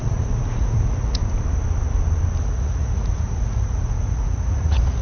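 A steady, high-pitched insect chorus drones on unbroken, over a low rumble. A single short click comes about one and a half seconds in.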